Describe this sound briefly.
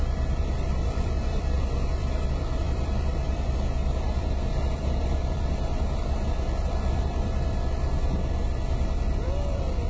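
Helicopter engine and rotor noise heard from inside the cabin: a steady drone with a strong low rumble and a faint constant whine.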